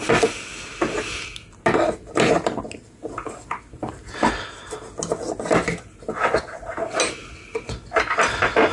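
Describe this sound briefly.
Plastic and metal parts of an airsoft electric gun's gearbox clicking and knocking as the cylinder and piston assembly is handled and seated back into the metal gearbox shell. Irregular clicks and taps.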